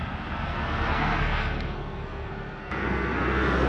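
Vehicles passing close by on a road: a steady low rumble with two rushes of engine and tyre noise that swell and fade, about a second in and again about three seconds in, with a sharp click just before the second.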